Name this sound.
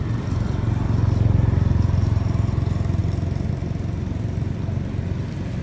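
vehicle engine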